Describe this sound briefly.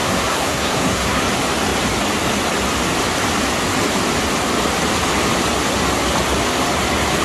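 Fast-flowing water rushing steadily and loudly.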